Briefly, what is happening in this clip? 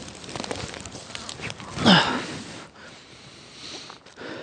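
Dry leaves and brush rustling and crackling as a person shifts about in forest leaf litter.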